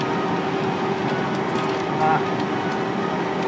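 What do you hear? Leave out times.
Steady machine hum of projection-room equipment, holding a few steady tones, with occasional light clicks as 35mm film is threaded by hand through a projector's sprockets and gate.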